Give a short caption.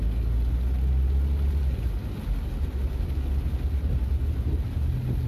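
Steady low rumble of a car driving on a wet road, its engine and tyres heard from inside the cabin.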